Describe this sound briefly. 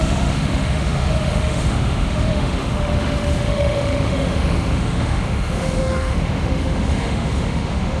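Onboard a Berlin S-Bahn Class 480 electric train: the traction motors give a clear whine that glides slowly down in pitch as the train slows, over the steady rumble of wheels on rails.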